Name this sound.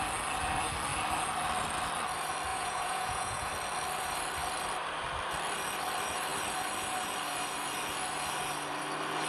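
angle grinder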